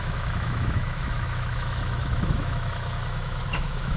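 John Deere tractor's diesel engine running steadily as it pulls a heavily overloaded trolley of jute sticks, a low, even rumble.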